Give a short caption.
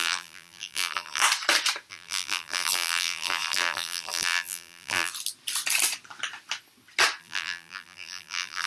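Foil Yu-Gi-Oh booster pack wrappers crinkling and tearing as packs are opened by hand. The crackling comes in three spells separated by short pauses.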